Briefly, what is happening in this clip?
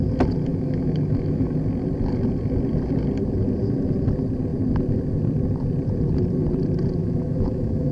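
Wind and road rumble picked up by a handlebar-mounted action camera on a moving bicycle, with a few faint clicks.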